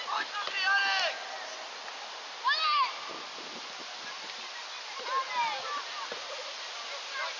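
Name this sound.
shouting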